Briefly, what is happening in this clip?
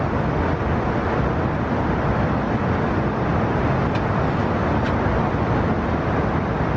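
Steady airliner cabin noise: an even, unbroken rush that holds the same level throughout.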